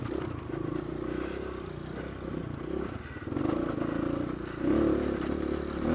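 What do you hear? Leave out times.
Dirt bike engine running under load on a rough trail.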